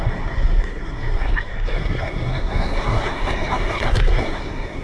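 Sea water sloshing and splashing close to the microphone in shallow surf, with a low rumble under it and a sharp knock about three and a half seconds in.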